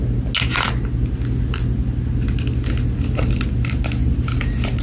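Light clicks and scrapes of hard plastic as the tail piece of a Jurassic World Roar Attack Metriacanthosaurus figure is pushed and twisted into its socket in the body, with two sharper clicks about half a second in. It is a stiff fit: the tail is hard to get in.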